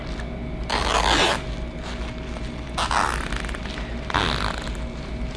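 Nylon cable tie being zipped tight around a bundle of folded tissue paper: three short ratcheting rasps, about a second apart or more.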